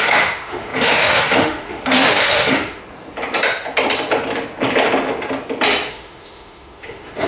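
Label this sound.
ratchet wrench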